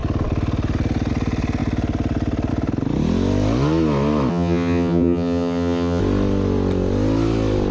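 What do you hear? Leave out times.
Yamaha YZ250F four-stroke single-cylinder dirt bike engine revving up and down in repeated short bursts as it picks its way over rocks on a steep climb.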